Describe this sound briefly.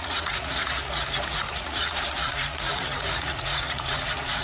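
A plastic spoon stirring coffee in a cup: rapid, continuous scraping and clicking against the cup's inside, over a steady low hum.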